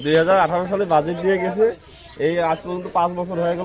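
A man talking into the microphone, in two stretches with a short pause about two seconds in.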